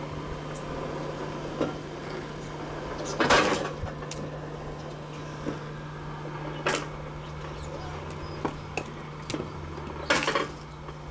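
Electric motor and gearbox of a homemade crank-driven firewood splitter humming steadily, with three loud cracks about three seconds apart as the ram splits logs, and smaller knocks and clatter of wood between.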